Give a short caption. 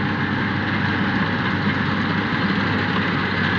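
Rice combine harvester running steadily as it cuts and threshes standing paddy, a continuous engine and machinery drone.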